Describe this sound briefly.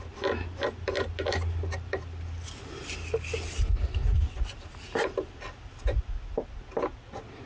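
Wooden craft stick dabbing and pressing glue-soaked toilet paper onto a dollhouse porch edge: irregular small taps and clicks.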